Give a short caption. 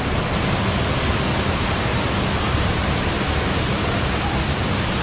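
Water rushing over the rocks of a shallow creek, a steady even wash of sound.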